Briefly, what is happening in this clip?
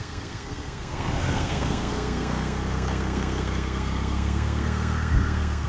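A small two-wheeler engine running steadily under way.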